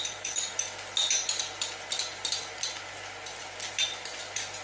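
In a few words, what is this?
frying pan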